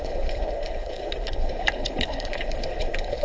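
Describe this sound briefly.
Underwater ambience.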